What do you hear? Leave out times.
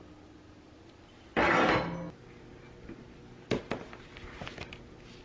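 Handling noises on a hard desk.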